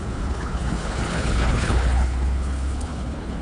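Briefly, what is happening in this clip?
Street traffic: vehicles running and passing with a steady low rumble and an engine hum that rises and falls.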